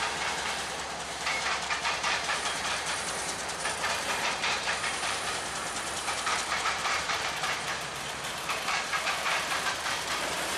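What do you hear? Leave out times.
Intermodal freight train of spine cars loaded with trailers and containers rolling past at close range: steel wheels clattering steadily over the rail joints under a continuous hiss of wheel-on-rail noise.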